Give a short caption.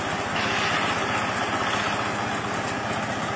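Small engine of a walk-behind self-propelled rice harvester running steadily under load as it cuts rice.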